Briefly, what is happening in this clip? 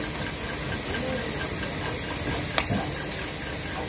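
Steady hissing noise.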